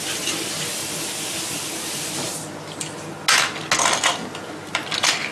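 A steady rushing hiss that cuts off about two and a half seconds in, followed by a few sharp clicks and knocks.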